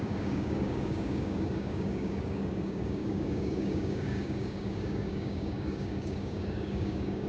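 Steady low city rumble of traffic and machinery, with a constant hum underneath and no distinct events.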